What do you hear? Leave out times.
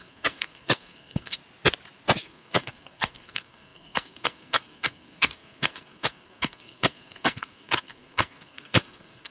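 Machete chopping repeatedly along a hairy cu li fern rhizome, cutting off its fibre and roots.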